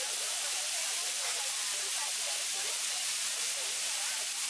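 Diced beef sizzling steadily on a hot flat-top griddle, a loud even hiss of searing meat.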